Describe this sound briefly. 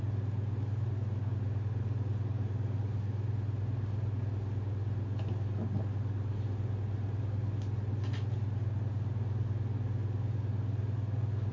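A steady low hum, unchanging throughout, over a faint hiss.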